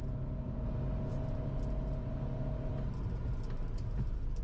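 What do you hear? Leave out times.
GAC GS3's 1.5-litre naturally aspirated petrol engine pulling the car uphill, heard from inside the cabin over steady road rumble.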